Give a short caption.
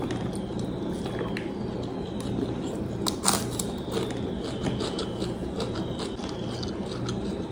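Close-up eating sounds: a mouthful of chicken biryani being chewed, with scattered sharp clicks from the mouth and from the hand working the rice.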